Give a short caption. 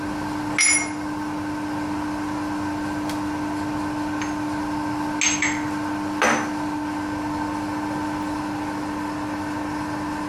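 Steady hum of the workshop machinery, broken by sharp ringing metal clinks as the cast metal plates are handled and knocked against the vise.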